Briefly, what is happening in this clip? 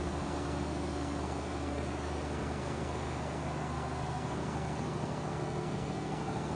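1972 Dorman 6LE six-cylinder diesel engine running steadily, driving a 110 kVA alternator with no load on it.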